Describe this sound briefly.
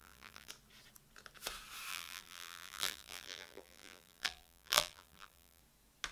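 Plastic CD jewel case being handled and opened: a series of sharp plastic clicks.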